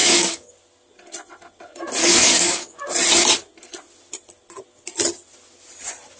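Batik shirt fabric rustling and rubbing as it is slid and handled on a sewing machine table, in a few short bursts, followed by several sharp clicks, the loudest a little after four and a half seconds in.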